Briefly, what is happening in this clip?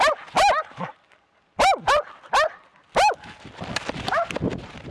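A hunting dog baying a bear: a rapid run of sharp, high barks, very close to the microphone.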